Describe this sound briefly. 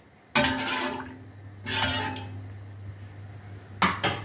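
A long metal spoon knocks and scrapes against a stainless-steel pot while stirring tea with milk: four separate clanks, some with a short metallic ring.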